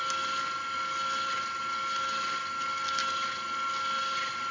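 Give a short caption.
KitchenAid tilt-head stand mixer running with a wire whip in a steel bowl, its motor giving a quiet, steady whine.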